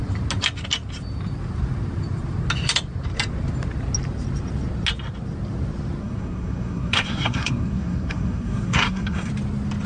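Metal parts of a roller-furler's aluminium foil being handled: a handful of light metallic clinks and taps, one small cluster about three seconds in. A steady low hum runs underneath.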